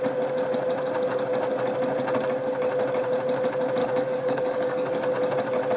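Singer Quantum Stylist 9960 computerized sewing machine running at a steady speed, stitching out a programmed lettering pattern: an even motor tone with a rapid run of needle strokes.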